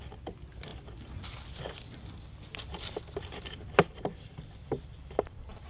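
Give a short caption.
A hand tool scraping and chopping into dry sandy soil, with soil scooped out by hand, in irregular scrapes and short knocks.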